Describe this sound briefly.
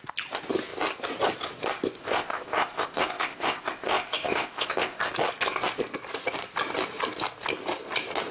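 Close-miked chewing.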